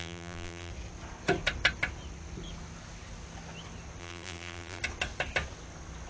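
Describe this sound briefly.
Stones knocking together as they are handled and stacked.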